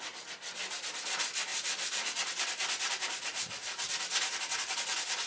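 Hand sanding of a hardened melted milk-bottle plastic patch on a plastic duck decoy's hull: quick, even back-and-forth strokes, several a second, that stop near the end.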